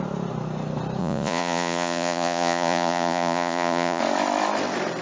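Small single-cylinder go-kart engine running at steady part-throttle as the kart circles the skidpad. About one and a half seconds in it abruptly becomes louder and higher, holds there, then eases off near the end.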